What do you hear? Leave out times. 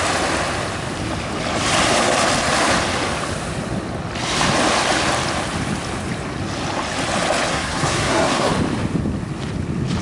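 Small waves washing in on a sandy beach.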